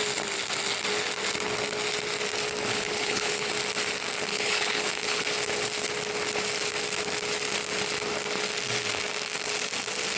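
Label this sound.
welding arc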